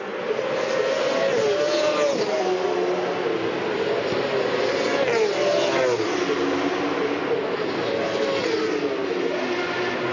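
Kawasaki endurance superbike's inline-four engine revving, pitch climbing and dropping back several times as it accelerates through the gears.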